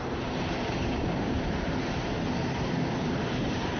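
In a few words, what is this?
jet engine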